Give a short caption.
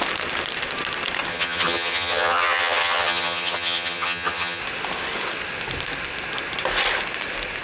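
Whole silver perch frying on the hot plate of a portable butane stove, crackling steadily. A few louder scrapes and a knock come as a metal spatula works under the fish.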